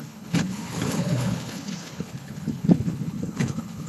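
Tow boat's engine running low and steady, with two sharp knocks, one about half a second in and one near the end.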